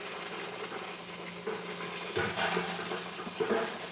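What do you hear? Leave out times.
Dishes and kitchen utensils clattering and knocking at intervals as someone works at a counter, over a steady hiss and a low hum.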